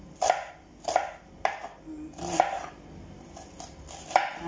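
Kitchen knife chopping a red onion on a wooden cutting board: about six separate cuts, each a sharp knock of the blade against the board.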